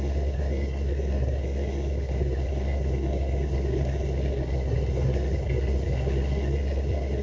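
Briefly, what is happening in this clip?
A 6th-gen Chevrolet Camaro with a Flowmaster 10-series exhaust is started.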